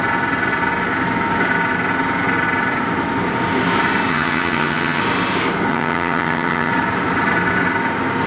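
Bench polishing machine with a cloth buffing wheel running steadily with a whine. About three and a half seconds in, a knife blade is held to the spinning wheel for about two seconds, adding a brighter hiss of steel being polished.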